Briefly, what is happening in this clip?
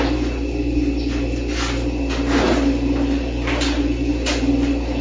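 A spoon scraping and tapping softly against a dish while white sauce is spread over a layer of lasagna pasta: a handful of light, irregular strokes over a steady low hum.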